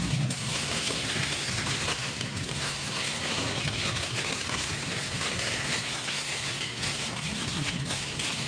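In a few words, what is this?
aluminium foil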